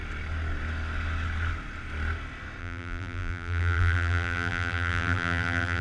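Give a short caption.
ATV engine running under throttle, its pitch rising and falling.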